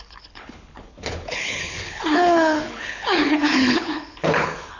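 Two young women laughing, in two bursts that fall in pitch, starting about two seconds in. About four and a half seconds in there is a single sharp smack.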